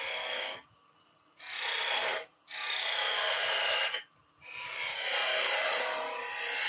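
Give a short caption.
Small bowl gouge cutting a cove into a wooden blank spinning on a wood lathe.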